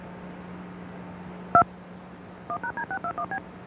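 DTMF touch-tone cue tones recorded on a Disney VHS tape's audio track: one beep about two seconds in, then a quick string of seven beeps about a second later. The beeps play over a steady tape hum and hiss.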